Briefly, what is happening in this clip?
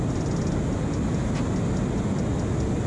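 Water pouring over a dam spillway and churning through the whitewater below.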